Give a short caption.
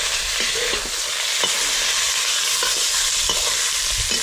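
Spices being tempered in hot oil, sizzling and crackling steadily in a pan while being stirred, with scattered scraping clicks.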